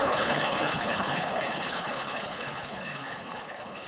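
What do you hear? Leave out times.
Restored steam road engine running and driving off on its first test run: a steady, rapid mechanical clatter that grows steadily fainter as it pulls away.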